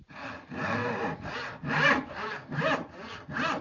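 Hand panel saw cutting through a wooden board in regular back-and-forth strokes, roughly two a second, starting about half a second in.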